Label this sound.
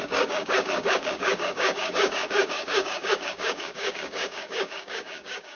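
scraping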